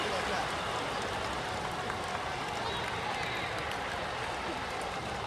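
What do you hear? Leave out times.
Large stadium crowd: a steady din of many overlapping voices from the packed stands.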